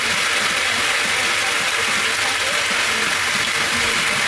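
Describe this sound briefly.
Chicken pieces sizzling in a frying pan, a steady hiss with no break.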